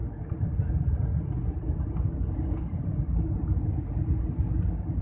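Steady low rumble of a jet airliner in flight, heard from inside the passenger cabin: engine and airflow noise during the descent on approach to landing.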